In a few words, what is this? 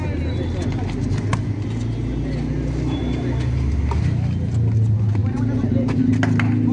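vehicle engine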